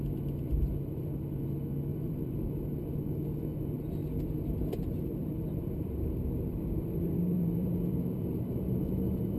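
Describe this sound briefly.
Boeing 737-800's CFM56-7B engines at taxi idle, heard from inside the cabin as a steady drone.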